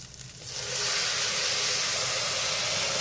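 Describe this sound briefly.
Water poured from a jug into a hot aluminium pressure cooker of fried bacon and black-eyed peas, hissing and steaming as it hits the hot fat and metal.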